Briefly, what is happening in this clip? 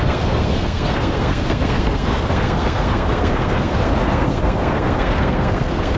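Steady wind buffeting the microphone over the rush of water, heard aboard a motorboat under way.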